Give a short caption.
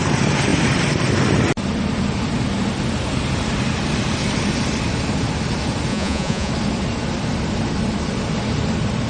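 Steady road noise and engine drone heard from inside a moving car driving close beside heavy trucks.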